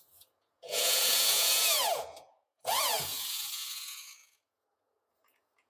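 Cordless drill driving screws into a plywood cabinet side: the motor runs twice, each time for about one and a half to two seconds, its pitch falling away as it slows at the end of each run.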